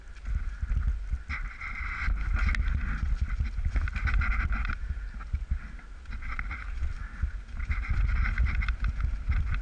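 Mountain bike riding down a forest singletrack, heard from a bike- or rider-mounted camera: a jostling rumble on the microphone, many small knocks and rattles over the rough trail, and a higher buzzing that comes and goes in stretches.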